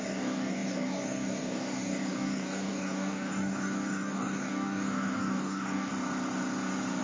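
Fishing boat's engine running at a steady speed while the boat is under way, an even, unchanging drone.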